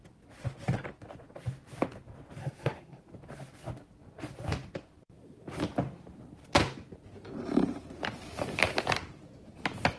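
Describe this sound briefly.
Paper rustling and crinkling as a handmade paper blind bag is handled and opened: a string of irregular crackles and rustles, bunched more densely at a few moments.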